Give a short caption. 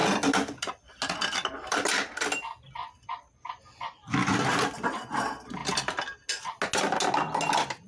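Cookware being handled.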